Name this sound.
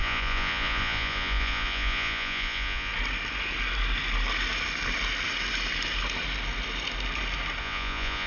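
drift trike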